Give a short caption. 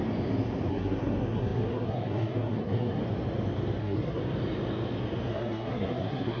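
Mini sprint race car engines running, a steady, continuous drone.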